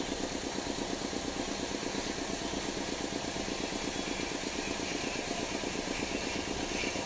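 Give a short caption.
Car engine idling steadily, heard from inside the car while stopped in traffic.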